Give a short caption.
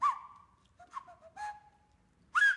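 A man whistling a string of short notes with pauses between them, several sliding in pitch.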